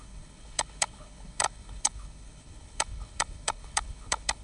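About a dozen irregular, sharp clicks and taps of a stylus on a pen tablet while handwriting is written, coming closer together near the end.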